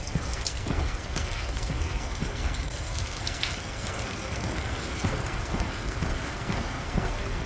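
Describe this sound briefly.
Light rain falling: an even hiss with a few scattered drips.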